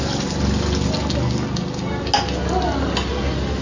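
Chicken curry sizzling in a pan as water is poured in and stirred with a spatula, with one sharp knock about two seconds in.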